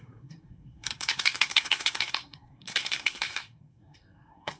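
Small plastic alphabet letters rattling inside a plastic play-dough tub as it is shaken, in two bursts of rapid clicking, followed by a single sharp click near the end.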